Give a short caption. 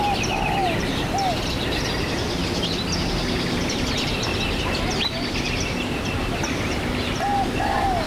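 House sparrows chirping. A dense chorus of chirps over a noisy background.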